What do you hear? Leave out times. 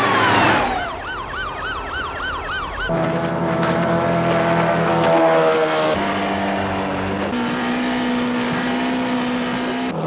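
A police siren wailing up and down.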